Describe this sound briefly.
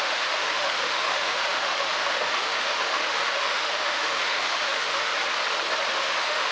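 Small woodland waterfall splashing over rocks into a shallow pool: a steady, even rush of falling water.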